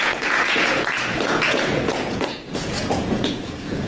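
Audience applauding in a club, with some voices among the clapping. The clapping dies down after about two and a half seconds.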